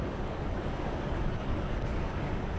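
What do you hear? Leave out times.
Small diesel shunting locomotive's engine running as it hauls carriages slowly along the street track, a steady low rumble.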